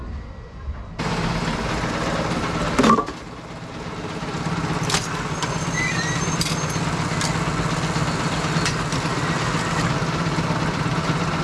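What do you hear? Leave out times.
Brunswick A-2 pinsetter running: a steady motor-and-drive hum with scattered clanks, knocks and short high squeaks.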